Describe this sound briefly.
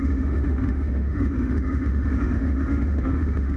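Steady wind noise buffeting a camera microphone moving fast down a road descent behind a cyclist. It is a loud continuous rush, heaviest in the low range, with a steady hum running underneath.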